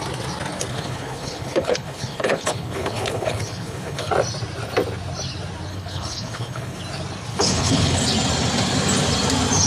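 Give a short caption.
A few sharp clicks and knocks of hard plastic air-cooler parts being handled, over steady outdoor background noise. After a cut, the background is louder and carries short, high chirps that repeat irregularly, with a couple more sharp clicks.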